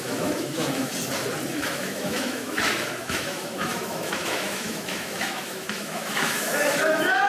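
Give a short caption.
A group walking on a hard corridor floor: scattered footsteps and knocks over a constant murmur of indistinct voices.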